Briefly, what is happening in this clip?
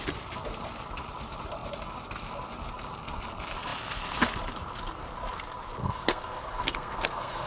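Giant Trance mountain bike climbing a rocky trail: irregular knocks and rattles as the tyres and frame go over rock steps, over a steady rush of wind and tyre noise.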